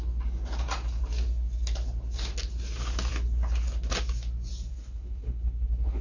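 Paper store receipt rustling and crinkling as it is unfolded and handled: irregular short crackles over a steady low hum.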